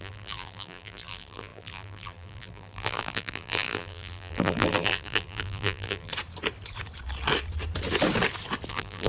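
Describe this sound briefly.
Thick, snow-like frost packed inside a frozen-over freezer being scraped and crunched by hand.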